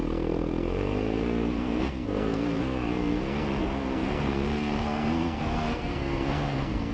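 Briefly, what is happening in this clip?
Off-road vehicle engine running loud on a trail, its pitch climbing and falling again and again as the throttle is opened and eased.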